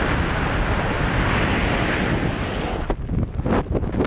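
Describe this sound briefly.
Wind rushing over the wrist-mounted camera's microphone as a tandem skydiving pair descend under the parachute. The noise is loud and steady.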